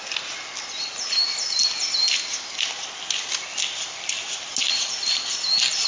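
A songbird singing faintly: two phrases of short high whistled notes, each note sliding down and then held, about a second in and again about four and a half seconds in. Scattered light ticks and clicks run underneath.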